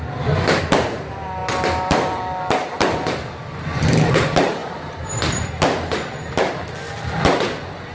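Firecrackers going off in a rapid, irregular string of sharp bangs over street noise.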